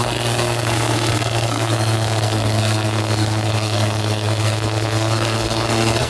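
Case IH 1455 XL tractor's six-cylinder diesel engine running hard at a steady pitch under full load while dragging a pulling sled. About six seconds in, the engine sound drops off sharply as the pull ends.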